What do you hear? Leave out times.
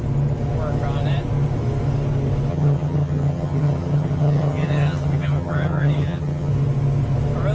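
John Deere 5830 self-propelled forage harvester running steadily under load while chopping corn for silage, heard from inside its cab as a loud, even drone.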